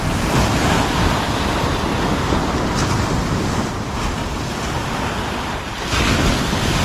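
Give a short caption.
Ocean surf washing onto a sandy beach, a steady rushing that swells and eases, with wind on the microphone.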